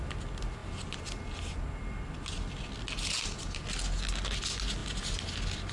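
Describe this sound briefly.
A small foil sachet of a screen-cleaning wet wipe torn open by hand, with crinkling of the packet.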